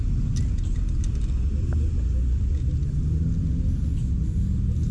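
A steady, loud low rumble, with a few faint clicks in the first second or so.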